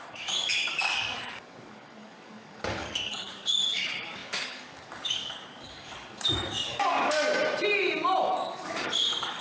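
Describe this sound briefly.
Table tennis rallies: the ball clicks sharply off the rubber-faced paddles and the table in quick back-and-forth exchanges.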